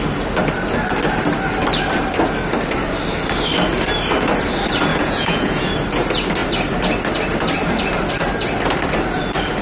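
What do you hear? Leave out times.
Several birds calling over one another in short chirps and whistles.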